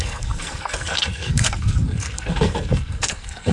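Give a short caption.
Water lapping and slapping against a small wooden outrigger boat, with wind rumbling on the microphone and scattered short clicks and splashes as a hand line is hauled in over the side.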